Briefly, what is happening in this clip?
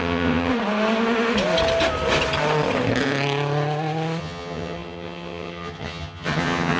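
Rally cars, a Toyota GR Yaris Rally1 among them, driven flat out through corners: engines revving up and dropping again and again with gear shifts and braking, several cars passing one after another.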